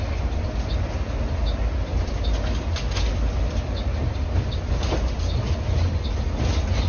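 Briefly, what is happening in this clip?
Cabin noise of a Mercedes-Benz O500R 1836 coach under way: a steady low rumble of engine and road, with faint light ticks and rattles over it.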